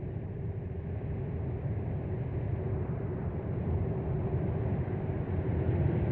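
Low rumbling drone that swells slowly in loudness, with a faint held tone above it: a dark ambient soundtrack drone.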